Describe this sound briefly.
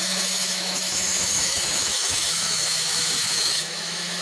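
Angle grinder with a cutoff wheel cutting through a car's steel exhaust pipe.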